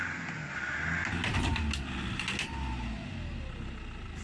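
Nissan Patrol's engine running low and steady while pushed against the car, with a cluster of sharp cracks and clicks about a second in.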